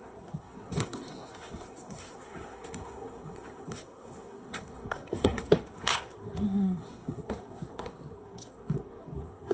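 Hands handling a plastic camera case and its packaging: scattered light clicks, taps and rustling, with a louder cluster of knocks a little past the middle.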